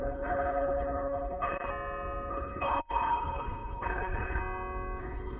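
Chime bells of a floral clock ringing a slow tune, a new note struck about every second and a bit, each one ringing on under the next and fading toward the end.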